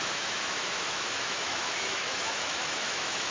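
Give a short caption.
Water pouring down a tiered cascade water feature in a steady, even rush.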